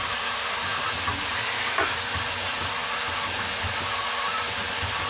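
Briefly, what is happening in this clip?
CNC vertical mill cutting plastic handle blanks, a steady machining noise with a fixed tone.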